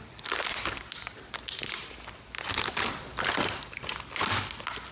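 Plastic candy and snack wrappers crinkling in a string of short bursts as they are handled and sorted through.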